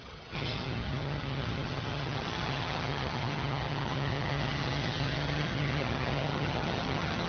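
A large vehicle passing close by: loud, steady engine and road noise with a low hum, starting suddenly about half a second in.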